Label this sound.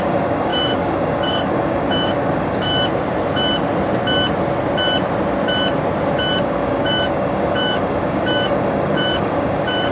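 warning buzzer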